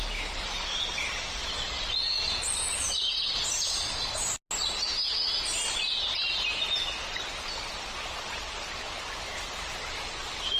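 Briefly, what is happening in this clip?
Birds chirping and calling in short scattered phrases over a steady outdoor background hiss.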